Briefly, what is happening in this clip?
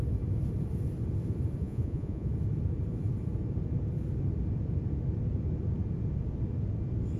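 Steady low roar of a Boeing 787 in flight, engine and airflow noise heard inside the passenger cabin.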